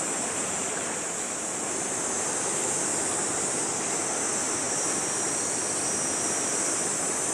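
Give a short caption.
Steady waterfront ambience: wind and water noise, with a constant high-pitched hiss over it.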